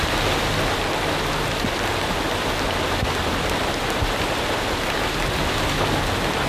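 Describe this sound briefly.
Steady rain falling.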